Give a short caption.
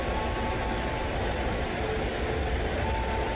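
Heavy rain falling steadily, with the low rumble of a JR 205 series electric commuter train moving off along the tracks.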